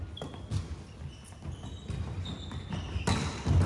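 A ball bouncing repeatedly on an indoor court, with short high squeaks of shoes on the floor between the bounces.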